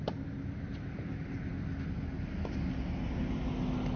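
Tennis rally: a racket strikes the ball sharply just after the start, and a few fainter ball hits and bounces follow. Under them runs a steady low rumble with a held hum, like distant traffic, growing louder toward the end.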